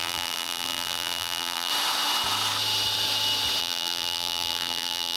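Cordless drill running steadily with a high whine, spinning an engine valve while an 80-grit sanding strip is held against it, scraping carbon deposits off the valve's surface.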